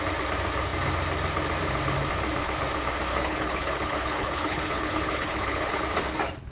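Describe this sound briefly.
Multifunction sewing machine running steadily as its needle stitches an embroidery fill into hooped fabric.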